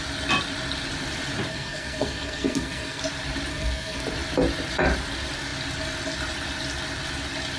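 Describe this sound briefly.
Water running in a bathroom.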